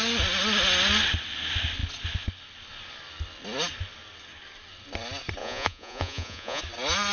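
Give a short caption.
Motocross dirt bike engine revving up and easing off again and again as it is ridden around the track, the pitch climbing in several long rises. Short knocks from the bumps and a rushing noise of wind on the microphone run under it.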